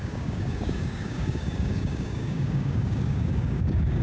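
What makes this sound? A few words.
wind noise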